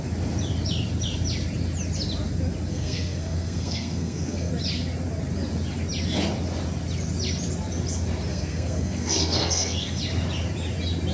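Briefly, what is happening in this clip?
Small birds chirping: many short, high calls scattered throughout, over a steady low background hum.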